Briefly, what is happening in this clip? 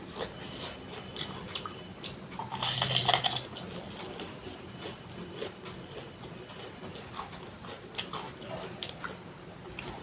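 Close-miked eating of pani puri: crisp puri shells filled with spiced water being bitten, crunched and chewed, with many small crackles.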